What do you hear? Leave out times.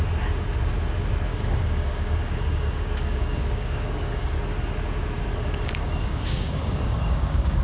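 Diesel route bus heard from inside the cabin.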